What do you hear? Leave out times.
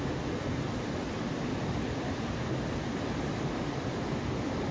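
Muddy floodwater rushing fast down a concrete street channel, with drain outlets in the channel wall gushing into it: a steady, loud rush of water throughout.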